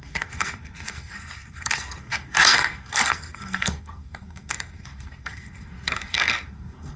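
Clear plastic blister packaging and its cardboard backing being pulled apart and handled: a run of crisp crackles and clicks, loudest about two seconds in, with another burst near the end.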